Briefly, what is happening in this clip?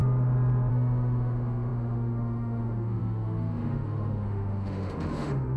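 Swapped Fiat 1.2 16-valve FIRE four-cylinder engine with a straight-through stainless exhaust, heard from inside the stripped cabin and pulling hard at steady revs. The note falls in pitch as the car comes off the throttle.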